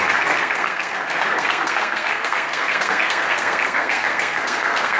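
Audience applauding, a dense, even patter of many hands clapping.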